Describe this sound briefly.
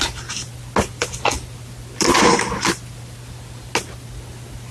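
Cutlery and hands working in a black plastic takeout tray: scattered clicks, taps and short scrapes as a fork and knife cut into ribs and a side cup is moved.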